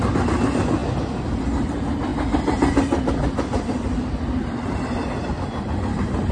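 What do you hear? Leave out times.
Double-stack intermodal freight train's container well cars rolling past: a steady rumble of steel wheels on rail with rapid clicking, swelling and easing as the cars go by.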